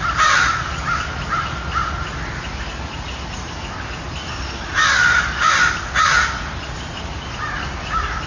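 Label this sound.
crow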